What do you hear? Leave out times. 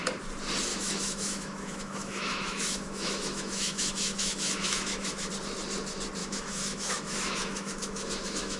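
A small cloth rubbed against the glass panels of a stained-glass ceiling light shade, scrubbing off kitchen grime in repeated, uneven strokes.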